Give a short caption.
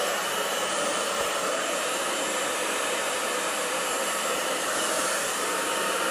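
Hair dryer running steadily, an even rush of blown air over a constant motor hum.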